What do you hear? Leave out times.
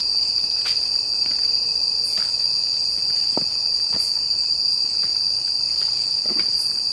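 Steady, high-pitched chorus of night insects in forest, unbroken throughout, with a few scattered soft clicks and knocks from walking along the path.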